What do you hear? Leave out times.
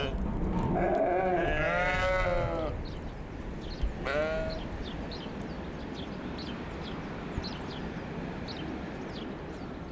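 Sheep bleating.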